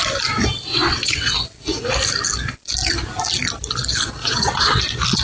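Close-up mouth sounds of someone biting and chewing crispy fried chicken, with small crackly crunches from the coating.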